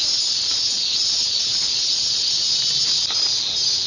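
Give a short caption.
A steady high-pitched hiss that shifts abruptly in tone several times, with scattered light knocks and taps through it.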